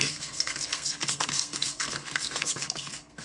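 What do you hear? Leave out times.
Metal utensil briskly mixing a runny mix of egg, oil, yeast, salt and sugar in a plastic bowl: rapid scraping and tapping against the bowl, over a steady low hum.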